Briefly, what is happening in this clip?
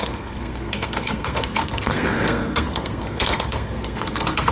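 Computer keyboard being typed on: a run of quick, irregular keystrokes, faint.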